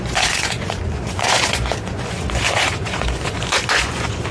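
Bubble wrap around a small package crinkling as it is handled, in about four short bursts.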